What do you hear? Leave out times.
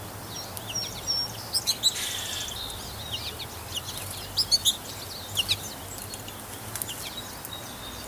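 Small songbirds chirping: scattered short, high chirps and calls, irregularly spaced, over a low steady hum.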